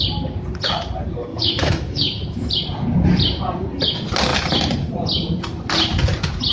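Pigeons' wings clapping and flapping in a scuffle, in sharp irregular strokes, the loudest about five and a half seconds in. A small bird chirps steadily in the background, a high falling note roughly three times every two seconds.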